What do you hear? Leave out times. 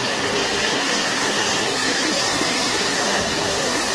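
E2 series Shinkansen train pulling out of the station, its cars rolling past at low speed with a steady rumble and hiss. Over the later part a whine climbs slowly in pitch as the train gathers speed.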